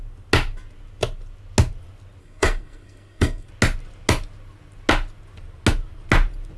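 Kitchen knife chopping poached chicken into pieces on a plastic cutting board: about ten sharp chops at an uneven pace, roughly one every half second to second.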